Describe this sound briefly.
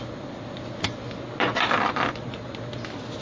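A metal spoon clinking and scraping against a stainless steel tray in a handful of short, sharp taps, spaced irregularly, while potato starch is spooned over pieces of fish.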